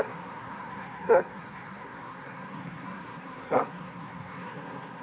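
A dog barking three short, single barks, spaced apart: one just after the start, one about a second later, and a last one about three and a half seconds in.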